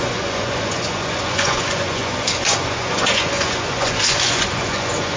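Knife cutting and scraping through a whole grilled duck on a wooden cutting board: scattered short cuts and scrapes, with a sharper knock on the board near the end.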